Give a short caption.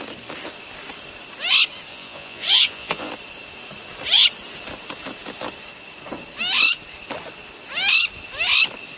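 Night bush ambience.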